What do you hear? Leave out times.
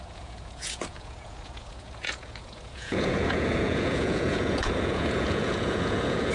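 Slices of Spam sizzling as they fry in a small skillet on a Jetboil camp stove, with sharp clicks of a utensil against the pan.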